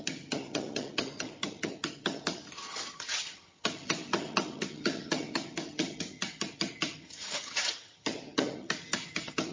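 Oreo biscuits in a plastic bag being pounded into crumbs on a granite countertop: quick, even knocks about four a second, with a short break about three seconds in and another about seven seconds in.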